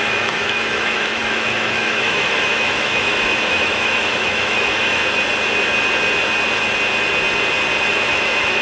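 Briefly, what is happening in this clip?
Kenwood Chef stand mixer running at high speed, whisking eggs and sugar in its glass bowl.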